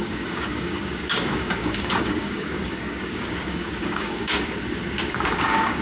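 Short knocks and scrapes of a heavy wheeled generator's tube frame being shoved and settled into place on a cargo van floor, a few scattered knocks with the loudest about four and a half seconds in.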